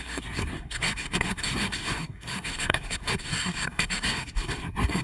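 A person panting hard while carrying a teammate on their back at a jog, with wind rumble and irregular knocks from the jolting steps on the body-worn camera's microphone.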